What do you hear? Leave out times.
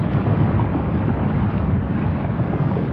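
Steady low rushing rumble of wind buffeting the microphone.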